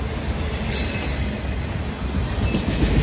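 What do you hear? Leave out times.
Freight train of autorack cars rolling past close by.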